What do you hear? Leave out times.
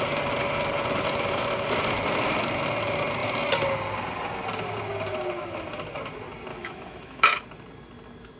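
Milling machine running with an end mill making finishing passes: a steady hum with short high-pitched squeals coming and going.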